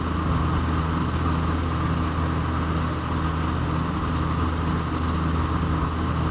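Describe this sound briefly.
Steady cabin drone of the L-26B Aero Commander's twin piston engines and propellers in cruise flight, heard from the cockpit.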